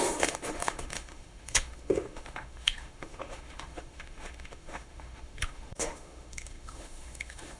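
Close-miked chewing and biting of a black tiger prawn: a dense burst of wet mouth noise at the first bite, then scattered sharp clicks and softer chewing.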